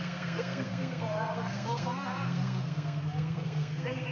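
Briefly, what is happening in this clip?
Engines of small pickup race trucks revving hard on a dirt-and-grass track.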